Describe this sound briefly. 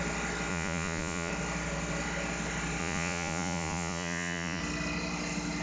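Blueline Orion 100 vacuum pump and its electric drive motor running steadily, a continuous machine hum made of many steady tones with a hiss above them. It is pulling deep vacuum, about 9×10⁻³ mbar, on a flask of transmission oil.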